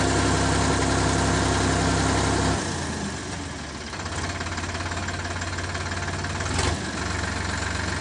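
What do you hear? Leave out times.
Sonalika DI 50 RX tractor's diesel engine running steadily while its hydraulics tip a loaded trolley.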